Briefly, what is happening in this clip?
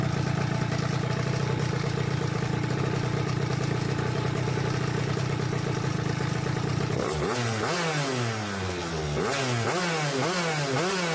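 Two-stroke Yamaha Jog scooter engine running on a STIHL chainsaw ignition, revved up and down in quick repeated blips.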